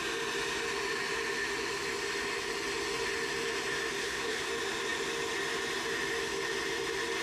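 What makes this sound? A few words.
flowbench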